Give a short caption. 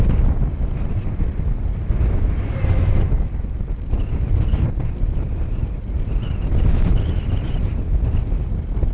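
Wind buffeting a cyclist's camera microphone on a road climb, an uneven low rumble, with a few louder swells as cars and a van pass.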